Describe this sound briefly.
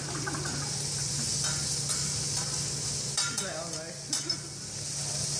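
Meat, shrimp and vegetables sizzling on a teppanyaki flat-top griddle, with metal spatulas clicking and scraping on the steel.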